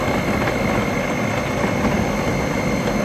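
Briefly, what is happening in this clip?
Electric stand mixer running steadily with a thin motor whine, its whisk beating meringue in the bowl.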